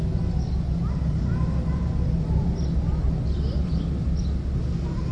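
Outdoor ambience: a steady low rumble, with faint short bird chirps in the middle and faint distant voices.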